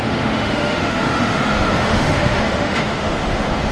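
Semi truck pulling a refrigerated trailer through a slow turn close by, its diesel engine running steadily under tyre noise, with a short sharp click about three seconds in.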